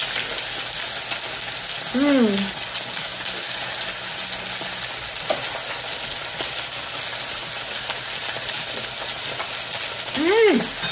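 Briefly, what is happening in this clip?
Meat and shrimp sizzling steadily on an electric griddle.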